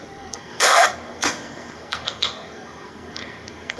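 Handheld camera handling noise: a short rustle about a second in, then a few light clicks, over quiet room tone.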